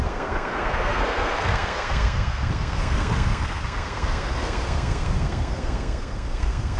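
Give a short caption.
Strong wind buffeting the microphone over surf breaking on the shore.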